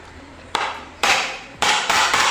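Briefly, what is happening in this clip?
Claw hammer driving nails into a wooden door jamb frame: about a dozen sharp strikes in irregular groups, some in quick runs.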